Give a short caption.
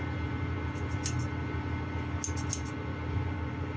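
Barber's scissors snipping hair in short clusters of quick snips, a few at a time with pauses between, over a steady background hum.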